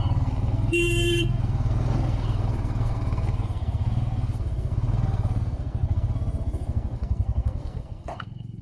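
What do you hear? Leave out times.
Motorcycle engine running at low speed with an even beat, with three short horn honks.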